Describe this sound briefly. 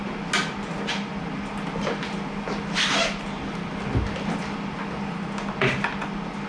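Clicks and light knocks of green 3D-printed plastic enclosure parts being handled and snapped together.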